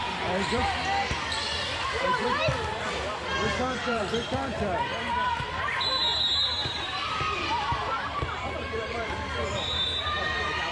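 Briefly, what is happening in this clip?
Indoor volleyball game in a large echoing gym: the ball being hit and bounced, sneakers squeaking on the court, and players' and spectators' voices. Short, high referee whistle blasts sound several times.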